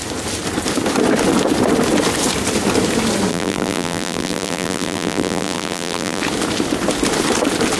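Bicycles rolling along a dirt-and-gravel towpath: a steady crunching crackle from the tyres, broken by irregular rattles and knocks. The knocks are loudest about one and a half seconds in and again near the end.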